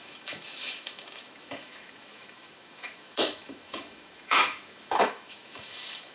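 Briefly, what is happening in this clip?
A spring clamp being worked open and taken off the rim of a bodhran frame, giving a few sharp clicks.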